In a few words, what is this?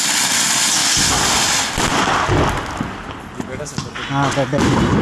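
firework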